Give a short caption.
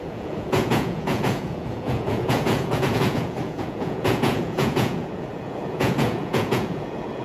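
Freight train of container wagons crossing a railway bridge.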